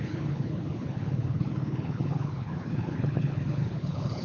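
Small motorcycle engine running steadily under way, its low rapid pulsing mixed with the surrounding street traffic.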